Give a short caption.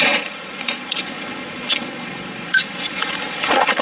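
A utensil clicking and scraping against a dish or food pouch while someone eats: about a dozen light, irregular taps.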